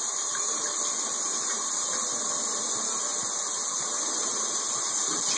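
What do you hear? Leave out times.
Thin stream of water trickling from a bathtub spout onto a cat's fur and into the tub: a faint steady trickle with scattered small splashes.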